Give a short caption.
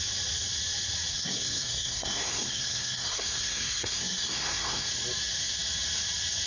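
Steady, high-pitched drone of an insect chorus, with a few faint clicks over it.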